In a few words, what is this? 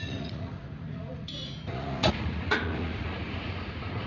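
hammer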